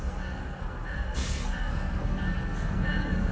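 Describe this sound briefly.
A GO Transit diesel-hauled commuter train pulls into the station. The locomotive's engine and wheels grow steadily louder as it approaches.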